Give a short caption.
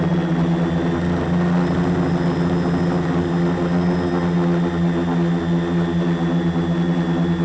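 Quadcopter's four Multistar 2212 920kv brushless motors spinning 10x4.5 propellers in flight, a loud steady drone with a strong hum, heard from a camera mounted on the frame.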